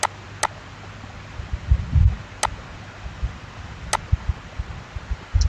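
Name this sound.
computer mouse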